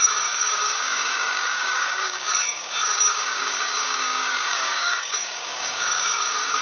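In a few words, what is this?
circular saw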